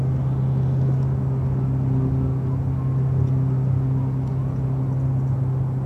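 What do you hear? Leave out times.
A steady low mechanical hum, with faint whines that rise and fall in pitch now and then.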